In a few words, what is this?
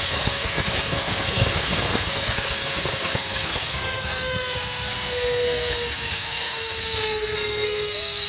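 ducted fan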